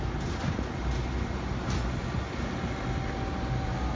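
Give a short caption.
Diesel gensets on a train of refrigerated reefer containers running together in a steady low drone, each container's refrigeration unit working.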